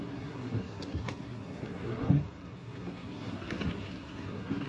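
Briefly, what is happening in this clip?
Boat sounds: water lapping at the hull over a steady low hum, with scattered knocks and clicks of handling on deck.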